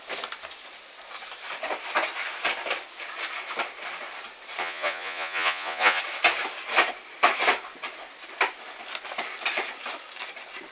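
Paper rustling and crinkling in irregular short strokes as an envelope is opened and folded sheets are pulled out and unfolded by hand.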